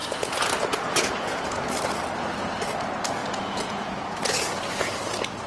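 Grease-soaked butcher paper crinkling and rustling in irregular crackles as it is peeled open from a smoked brisket.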